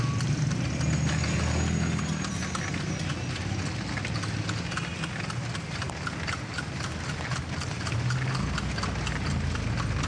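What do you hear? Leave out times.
Horse's hooves clip-clopping steadily on a paved street as it pulls a kalesa (horse-drawn carriage), with a low engine rumble from traffic underneath.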